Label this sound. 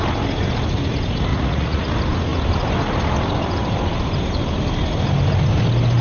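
background noise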